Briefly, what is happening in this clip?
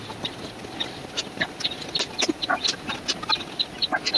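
Light, irregular scratching and clicking as fingers and a thin metal tool rub a sawdust-and-glue filler into the corner joint of a wooden tray.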